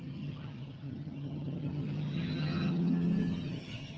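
A vehicle engine accelerating, heard from inside a car. From about halfway its note rises in pitch and grows louder, then drops away briefly near the end.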